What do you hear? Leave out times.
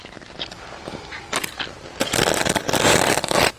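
Dry kindling being worked by hand at a fire lay: a knife scraping and shaving a dry stick with scattered snaps and scrapes.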